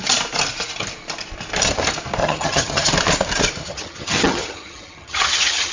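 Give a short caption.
Cardboard hobby box being opened and its wrapped card packs pulled out and set down: a run of rustling, crinkling and light knocks.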